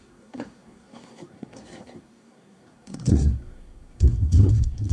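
Light metallic clicks of valve springs being handled and set over the valve stems on an aluminium LS cylinder head, then loud dull thumps and rustling about three seconds in and again from about four seconds.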